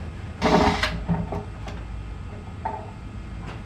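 Cordless drill running in one short burst as it backs the screw out of a wooden drawer knob, followed by a few light clicks and knocks on the wood.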